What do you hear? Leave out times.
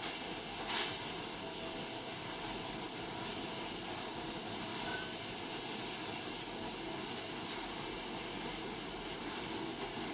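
Steady hiss and hum of crab-processing machinery on a factory line, with the hiss strongest and high-pitched, and a few light clicks.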